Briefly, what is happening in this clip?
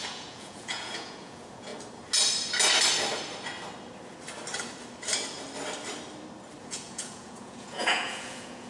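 Steel bracing pieces being knocked, set down and shifted on a steel welding table, with hammer taps.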